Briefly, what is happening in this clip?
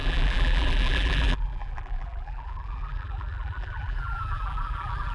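Police motorcycle siren on a Honda ST1300 sounding a fast yelp.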